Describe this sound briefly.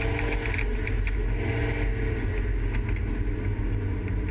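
Volvo 850 race car's inline five-cylinder engine heard from inside the stripped cabin, revving hard and easing off again and again as the car is driven around a circuit, its pitch rising and falling.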